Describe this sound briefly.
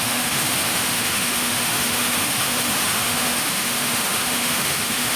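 Mi-17 helicopter's turbine engines running at ground idle: a loud, steady rush of noise with a high, steady whistle.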